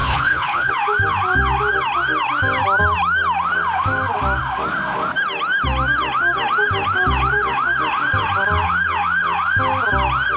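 Police siren in a fast yelp, its pitch sweeping up and down about three times a second without a break, over a thumping beat with a bass line.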